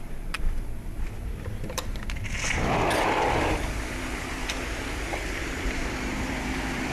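A sliding glass door is unlatched with a couple of clicks and slid open with a rushing scrape about two and a half seconds in. After that comes a steady outdoor hum with a low drone from a Goodman heat pump condensing unit running below.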